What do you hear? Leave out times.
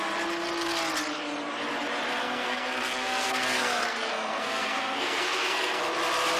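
Several racing touring car engines running hard as a pack passes, their overlapping notes rising and falling with the revs and gear changes.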